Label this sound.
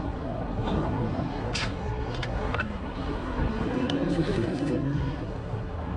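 vehicle engine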